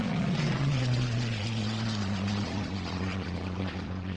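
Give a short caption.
A propeller airplane's engine passing close, its note dropping in pitch as it goes by. After abrupt cuts, a U.S. Air Force Thunderbirds F-16 jet on landing with gear down, its high engine whine rising and falling in pitch.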